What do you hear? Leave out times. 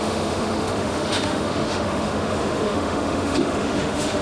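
Cabin noise inside a Neoplan N4016 city bus: the steady run of the engine and road.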